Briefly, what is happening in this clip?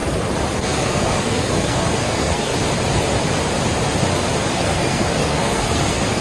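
Fast, swollen creek rushing in churning white water: a steady, even rushing noise.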